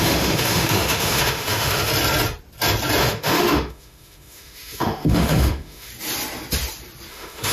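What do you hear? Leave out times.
A small hand roller rolled back and forth over a paper-faced glass tile mosaic, pressing the tiles into the thinset so they adhere.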